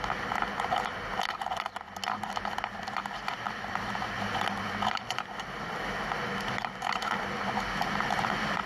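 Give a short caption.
Skis sliding and scraping over groomed piste snow on a downhill run, a steady hiss that swells and fades, with frequent sharp clicks and knocks throughout.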